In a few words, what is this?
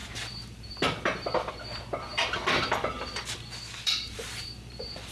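winch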